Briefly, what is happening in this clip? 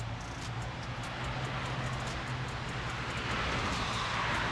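A tow truck's engine runs steadily while a car is pulled up onto its flatbed.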